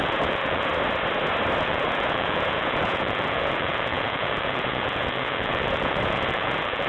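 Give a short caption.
Snowmobile running at speed, heard from aboard the moving machine: a loud, steady engine and rushing noise with no let-up.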